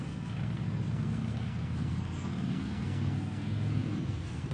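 A motor vehicle's engine running: a steady low drone that swells slightly about three to four seconds in.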